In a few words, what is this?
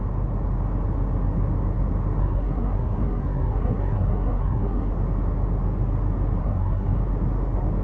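ambience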